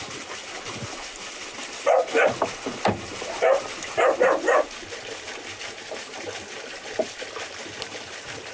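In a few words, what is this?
dog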